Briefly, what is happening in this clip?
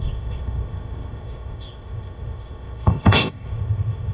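Metal knife and spoon knocking and clinking against a wooden chopping board while an avocado is halved and its flesh scooped out, with a handful of sharp knocks.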